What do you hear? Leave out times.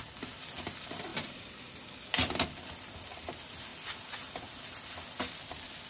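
Carrot and egg stir-fry sizzling in a non-stick wok, with a silicone spatula scraping and knocking against the pan as the food is tossed.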